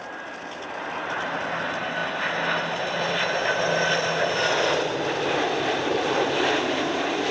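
Jet engines of a McDonnell Douglas MD-11 trijet freighter on final approach, a steady roar with a high whine that grows louder over the first few seconds as the plane nears.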